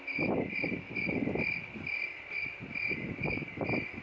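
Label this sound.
cricket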